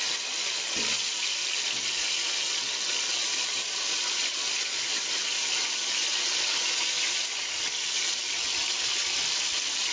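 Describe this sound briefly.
Flour-dredged chicken pieces flash-frying in hot lard in a stainless steel pot: a loud, steady sizzle.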